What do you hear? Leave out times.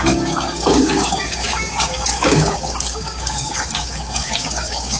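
Curry simmering in an open pan on the gas stove, a steady bubbling with many small pops.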